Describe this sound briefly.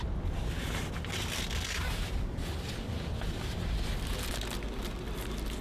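Steady low rumble of a vehicle on the move.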